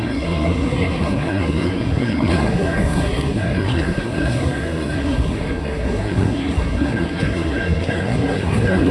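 Freight cars of a passing Canadian National freight train rolling by: a steady rumble with clickety-clack of wheels over the rails. A faint steady high tone sits above the rumble, which swells briefly a little before the end.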